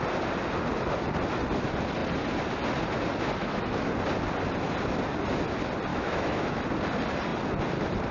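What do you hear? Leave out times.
Steady wind noise over the microphone, with a motorcycle's engine running underneath, while riding along at road speed.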